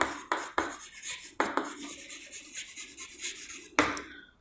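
Chalk writing on a chalkboard: scratchy strokes with sharp taps as the chalk meets the board, one near the start and a strong one about four seconds in.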